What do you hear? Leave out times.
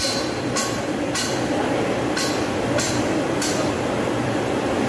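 Steady hum of running machinery.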